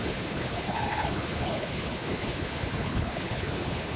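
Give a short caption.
Steady rush of a small waterfall pouring through a stone wall and splashing into a pool, a constant even roar of falling water. Faint voices come through it now and then.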